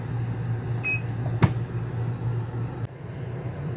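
Electric pressure cooker's control panel giving one short high beep about a second in as a button is pressed, followed by a single sharp click, over a steady low hum.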